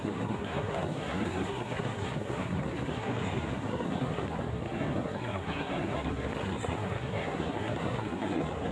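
Wind buffeting a phone's microphone on a moving motorcycle: a steady, loud rumbling rush, mixed with the motorcycle's engine and road noise.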